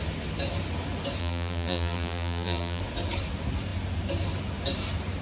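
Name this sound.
stirring pan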